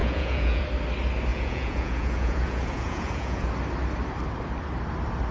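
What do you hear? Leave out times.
City road traffic: cars and buses passing.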